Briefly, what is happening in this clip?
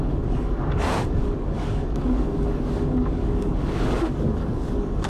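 Steady low rumble of a moving car heard from inside the cabin.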